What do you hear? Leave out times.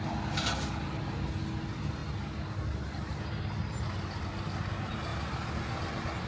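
Heavy trucks' engines running amid road traffic, a steady low rumble.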